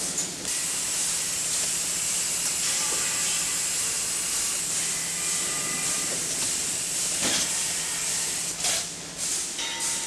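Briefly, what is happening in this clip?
Carton packing and sealing machinery on a bottle-packing line running: a loud steady hiss over a low hum.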